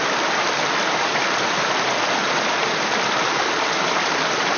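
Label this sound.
creek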